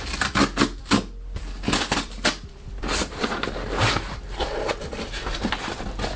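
Cardboard shipping box being opened by hand: irregular crackles, scrapes and rustles as the cardboard flaps are pulled and handled.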